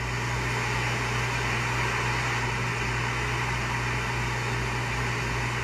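Steady low hum under an even hiss, with no distinct events: constant background noise of the kind a fan or air conditioner makes.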